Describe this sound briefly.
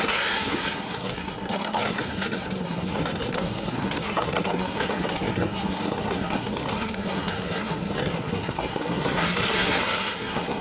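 Mitsubishi L200 pickup driving slowly on a snowy road, its engine running steadily.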